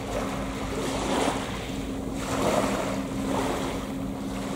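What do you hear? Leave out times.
Harbour ambience: a steady low drone of ship or port machinery across the water, with wind on the microphone.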